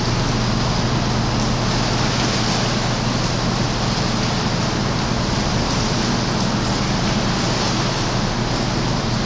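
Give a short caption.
Indoor swimming pool ambience: a steady low hum under an even wash of water noise as a swimmer kicks on her back.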